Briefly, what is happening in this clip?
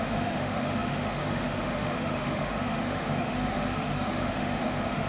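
Steady mechanical hum with a low held tone, unchanging throughout: background machine noise in the room.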